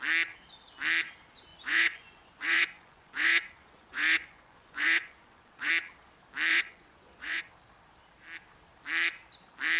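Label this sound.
duck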